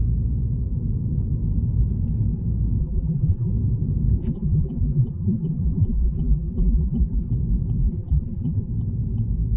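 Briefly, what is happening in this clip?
Steady low rumble of a car's engine and tyres, heard from inside the cabin while driving.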